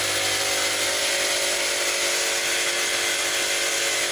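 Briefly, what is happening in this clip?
Makita UH007G 40V cordless hedge trimmer running, its blades cutting back and forth.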